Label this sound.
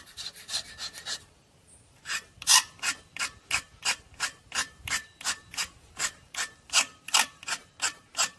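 metal scraper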